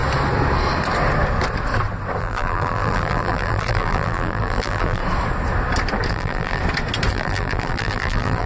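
Small car driving slowly, heard from inside the cabin: a steady low engine and road rumble with scattered light clicks and rattles.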